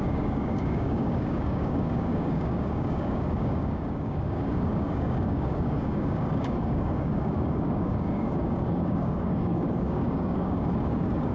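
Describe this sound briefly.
Steady road and engine noise of a car driving at highway speed, heard from inside the cabin.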